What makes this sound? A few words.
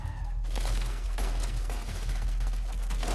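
gunfire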